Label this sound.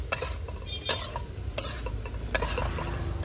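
spatula stirring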